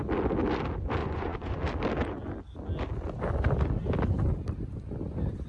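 Wind buffeting the microphone: a loud, uneven rumbling noise that swells and drops in gusts.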